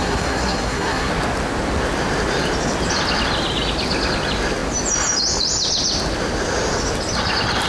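Small songbirds singing short, rapid, high trills over a steady faint background hiss. The loudest trill comes a little past the middle, with softer ones just before it and near the end.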